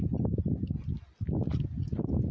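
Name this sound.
shotgun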